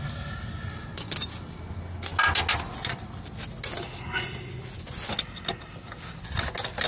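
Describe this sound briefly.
Steel spanner clicking and clinking against the nut of a car air-conditioning compressor's clutch plate as the nut is refitted and tightened: a long run of irregular, sharp metallic clicks.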